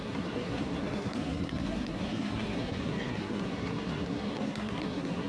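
Steady hiss of heavy rain, with scattered drops ticking sharply close by, over the low rumble of an approaching BC Rail GE C44-9WL diesel-electric locomotive.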